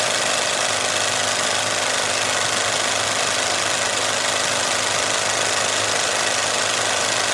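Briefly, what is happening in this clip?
Steady mechanical running sound with an even clatter, like a film projector, at an unchanging level throughout.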